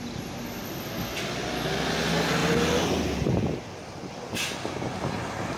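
Tour coach's diesel engine running as the bus pulls away around the corner, revving up and getting louder, then dropping off suddenly about three and a half seconds in. A short hiss follows about a second later.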